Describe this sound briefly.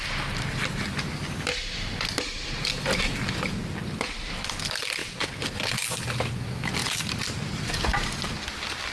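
A knife being batoned through a stick of firewood.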